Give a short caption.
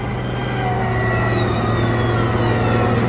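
Caterpillar 990 wheel loader's diesel engine running under load, its pitch rising and falling as the machine dumps and backs toward the stockpile.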